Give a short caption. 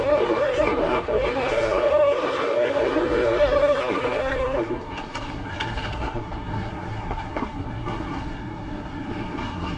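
Durango & Silverton narrow-gauge steam locomotive's chime whistle, several tones sounding together.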